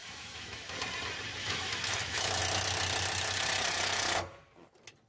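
Cordless drill boring through a metal panel, speeding up and getting louder about two and a half seconds in, then cutting off suddenly at about four and a half seconds, as the battery runs flat.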